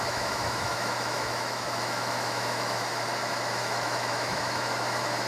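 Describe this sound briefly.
Twin squirrel-cage blower fan running hard on a bench power supply.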